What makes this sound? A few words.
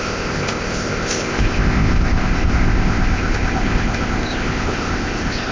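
vehicle engine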